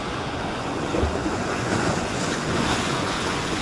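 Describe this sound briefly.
Sea surf washing over rocks close below.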